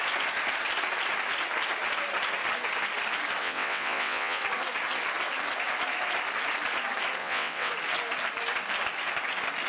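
Audience applauding steadily, many hands clapping at once, with a few voices faintly heard through it.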